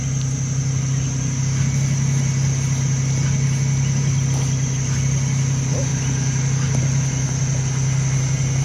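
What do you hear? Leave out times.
A steady low motor hum, like an engine idling, runs on unchanged, with a constant high-pitched insect drone above it. A few faint scrapes come from hands digging in loose dirt.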